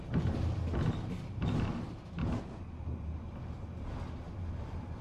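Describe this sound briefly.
A tram running, heard from inside the car: a steady low hum with repeated knocks and rattles from the wheels on the rails and from the car body.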